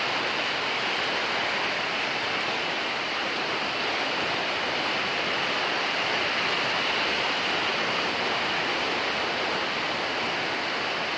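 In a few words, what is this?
river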